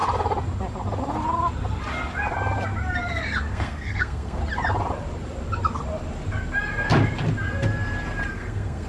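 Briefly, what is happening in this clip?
Chickens clucking and calling in a run of short, bending calls.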